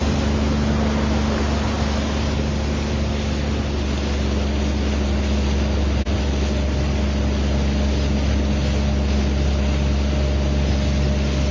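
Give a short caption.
Motorboat engine running steadily under way, a low steady drone, with the rush of water and wake along the hull.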